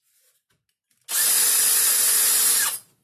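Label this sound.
cordless drill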